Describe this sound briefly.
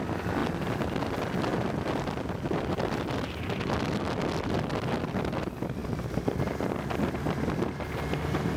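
Snowmobile engine running steadily while riding along a trail, with heavy wind noise on the microphone.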